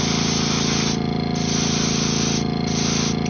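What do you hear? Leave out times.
Airbrush spraying paint onto a small die-cast car body, the hiss turning on and off in many short bursts with a few longer passes. Underneath, the air compressor runs with a steady hum.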